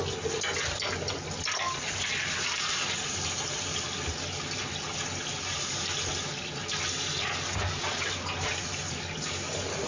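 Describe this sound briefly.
Kitchen tap running into a stainless steel sink while dishes are washed by hand, with frequent short clatters of metal bowls and utensils knocking together.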